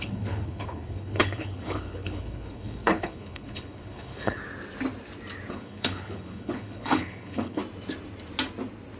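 A steel ladle stirring a thick curry in a steel pan, clinking against the pan's rim and sides at irregular intervals.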